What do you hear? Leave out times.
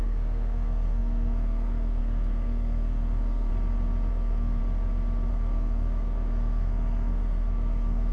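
An engine idling steadily: a loud, even low drone with a few constant tones riding above it.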